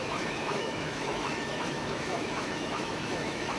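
Industrial printing press line running with a steady, even machine noise, with faint indistinct voices underneath.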